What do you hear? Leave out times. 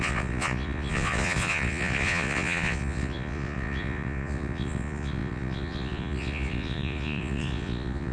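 A snack bag crinkling in two stretches as a piece of crispy seaweed snack is taken out.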